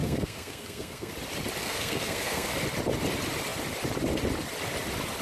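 Heavy rain pouring with gusting wind; the wind buffets the microphone in uneven low rumbles, hardest in the first half second and again near the end, over a steady hiss.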